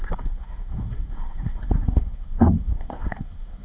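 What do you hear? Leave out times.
Muffled water sounds from a submerged camera: an uneven low rumble with many scattered knocks and clicks.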